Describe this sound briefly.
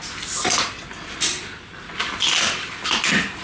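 Czechoslovakian wolfdog puppy eating noisily.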